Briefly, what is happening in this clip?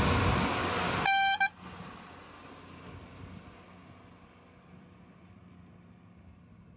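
Heavy diesel engines working: a steady low engine note.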